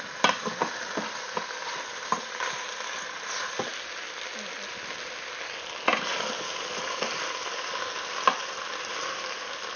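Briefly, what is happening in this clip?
Cubes of beef brisket sizzling steadily in hot oil as they brown in an electric pressure cooker's inner pot on its browning setting.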